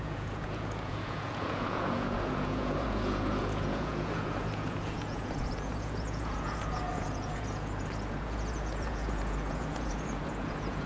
Soundscapes > Urban
20251024 EMAV Cars Nature Birds Nice Energetic
Birds, Cars, Energetic, Nature, Nice